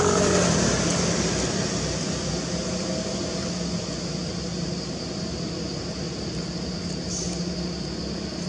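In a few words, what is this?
engine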